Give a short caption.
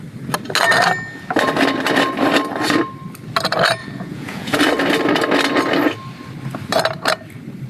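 Ice cubes dropped one at a time into a very thin (0.9 mm) glass, each one clinking against the glass with a short ringing tone.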